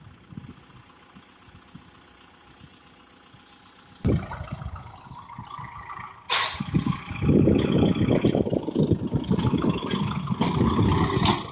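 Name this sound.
tractor engine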